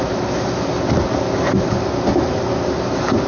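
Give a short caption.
Siamese cat pawing and scratching at an empty cardboard cigarette-tube box: scattered light taps and scrapes.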